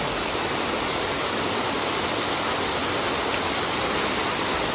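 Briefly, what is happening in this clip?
Fast water of the Buna river rushing steadily, an even noise with no breaks.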